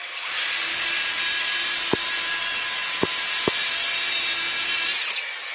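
Festool track saw running along its guide rail, ripping a narrow strip of solid wood, with its dust extractor drawing through the hose. The saw sound is fairly quiet and steady. It comes in about half a second in and stops shortly before the end, with three sharp ticks in the middle of the cut.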